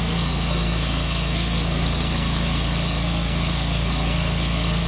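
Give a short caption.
Tru-Cut sawmill running steadily under its engine, with a steady high whine above the engine's drone.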